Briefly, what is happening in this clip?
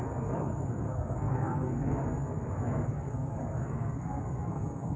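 Twin-engine jet airliner flying overhead at altitude.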